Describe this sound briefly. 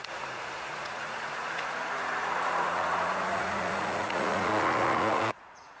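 Small stream waterfall splashing steadily into a pool, with a motor vehicle's engine getting louder and rising in pitch as it accelerates.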